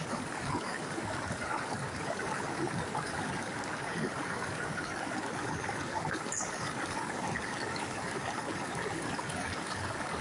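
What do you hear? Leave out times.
Shallow rocky creek flowing steadily over and between stones, an even rushing trickle of water.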